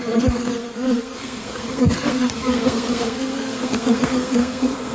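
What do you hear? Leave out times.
Honeybees buzzing steadily around an open hive, a colony in good, calm shape during a nectar flow. A few short knocks sound over the hum.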